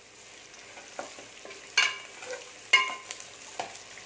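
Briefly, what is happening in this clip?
Shallots, garlic, green chillies and curry leaves sizzling in hot oil in a metal pot.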